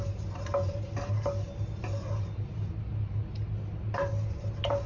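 Wooden spatula stirring thick, creamy dal in a metal pressure-cooker pot, knocking against the pot with a light ring. Several knocks come in the first two seconds, then a pause, then two louder knocks near the end.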